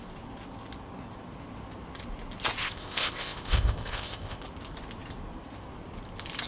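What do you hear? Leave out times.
Foil trading-card packs being worked open by hand: faint crinkling and tearing of the foil wrappers in short bursts, about half a dozen times, with quiet gaps between.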